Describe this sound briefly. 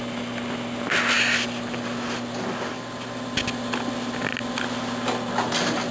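Steady low electrical hum, with occasional brief rustles and soft clicks from fingers handling fibrous dubbing and thread.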